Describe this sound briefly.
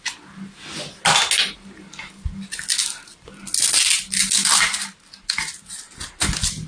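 Hair straightener's fabric cable strap being pulled open and its power cord uncoiled and handled. There are several short tearing scrapes.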